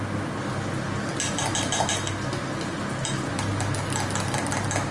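A fork stirring an egg and cheese carbonara mixture in a glass, clinking against the glass in two quick runs, about one and a half seconds in and again past the middle. Underneath, guanciale sizzles steadily in the frying pan.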